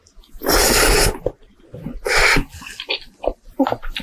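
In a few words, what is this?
noodle slurping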